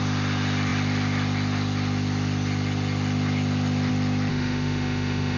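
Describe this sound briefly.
Hot air rework station's reflow gun blowing at low (40%) airflow: a steady motor drone with an even hiss of air, heating solder paste on a circuit board.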